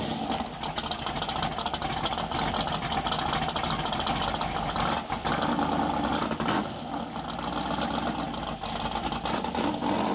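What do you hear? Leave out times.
American muscle car V8 engine running and being revved, the engine note rising and falling several times between steadier running.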